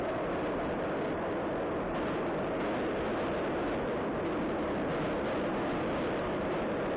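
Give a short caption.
Moscow Metro 81-717.5 'Nomernoy' car running at speed, heard from inside the passenger cabin: a loud, steady rumble of wheels on rails and running gear that holds unchanged throughout.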